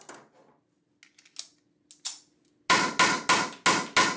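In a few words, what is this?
blank gun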